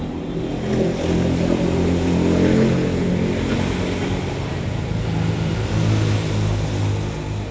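A passing motor vehicle's engine, a low steady hum that swells, eases, swells again and fades toward the end.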